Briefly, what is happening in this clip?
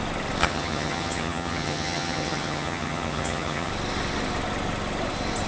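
Steady low engine hum.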